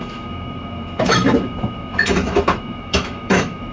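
Kitchen clatter of a bowl and utensils being handled: a run of short knocks and rattles starting about a second in, ending with two sharp knocks.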